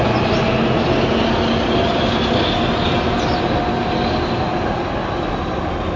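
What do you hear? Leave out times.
DR1A diesel multiple unit pulling away under power.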